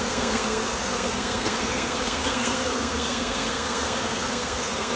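Honey bees buzzing around an open hive and a frame of brood: a faint, steady hum.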